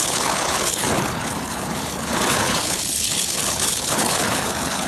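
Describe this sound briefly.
Oxy-acetylene torch flame hissing steadily as it heats copper pipe red-hot.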